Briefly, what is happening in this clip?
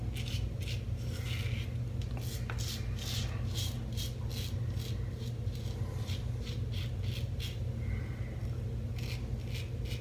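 Feather AS-D2 stainless safety razor scraping through lathered stubble across the grain: short, quick, scratchy strokes in runs with brief pauses. A steady low hum runs underneath.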